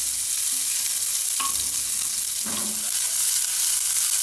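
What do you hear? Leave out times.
Sliced onions sizzling in hot oil in a metal pan, starting loud as they drop in and slowly settling to a steadier, quieter fry.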